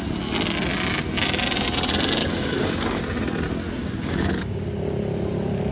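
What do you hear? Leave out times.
Quad and dirt bike engines running and revving in a group ride.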